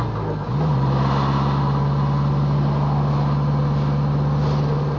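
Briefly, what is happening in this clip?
BMW K1200LT's inline four-cylinder engine running steadily under way, with wind rushing over the bike.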